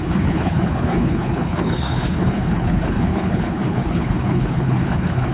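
Milk boiling hard and frothing in a nonstick pan on a gas burner as it is stirred with a spatula: a steady rushing noise with a low rumble underneath.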